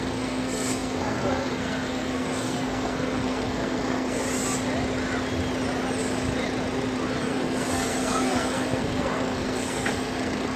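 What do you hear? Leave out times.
Busy street ambience: people talking around a gateway mixed with passing traffic.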